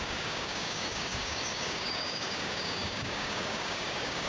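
Steady rustle of wind through the trees, with a small songbird singing a quick run of high chirps that ends in a thin trill, starting about a second in.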